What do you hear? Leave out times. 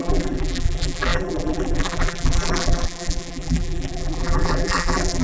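Rotary cutter slicing through fabric along an acrylic quilting ruler on a cutting mat, with small knocks and rustles as the ruler and fabric are handled.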